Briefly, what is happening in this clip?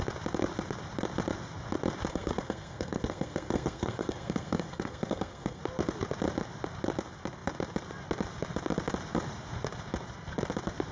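Fireworks finale.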